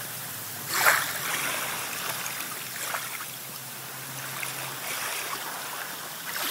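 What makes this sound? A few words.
ocean waves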